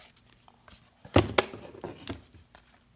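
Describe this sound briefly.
Hands handling a stiff cardboard box and paper instruction leaflets: rustling with a few sharp knocks.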